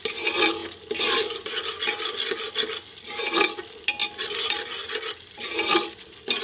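A steel spoon stirring and scraping the bottom of an aluminium pressure cooker, working through a frying tomato-onion masala in repeated strokes, about one or two a second.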